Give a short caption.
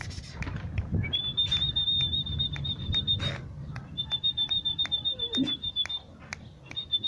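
A metal chain clinks and rattles on concrete as a chained husky puppy moves.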